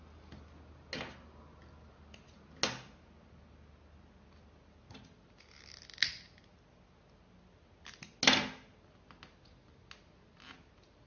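Scissors snipping thread, a few separate sharp snips with the loudest about eight seconds in, among small clicks of handling. About five and a half seconds in, a lighter is struck with a brief hiss.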